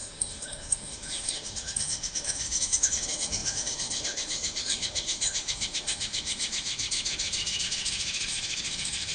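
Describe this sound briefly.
Birds singing and calling in open countryside.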